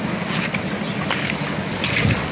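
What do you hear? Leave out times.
Floodwater of a swollen river flowing, a steady noise with a few short clicks.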